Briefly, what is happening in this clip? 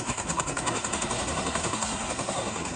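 VST Shakti 130 DI power tiller's single-cylinder diesel engine running under load with a rapid, steady knocking beat as it drives the rotary tiller through the soil.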